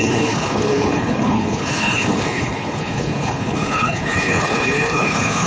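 Beach ambience: a steady wash of surf and wind, with a few high, drawn-out calls over it, the longest lasting about two seconds near the end.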